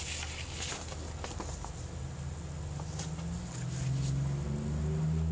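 A paper booklet being handled: a few light clicks and taps as its pages are held and moved. Under it is a low droning hum that swells about three and a half seconds in, slowly rising and then falling in pitch.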